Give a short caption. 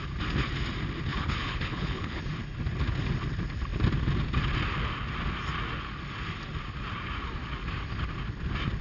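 Wind buffeting the microphone on a J/30 sailboat heeled hard in chop, with water rushing and spraying along the hull. The rush swells and eases with the waves.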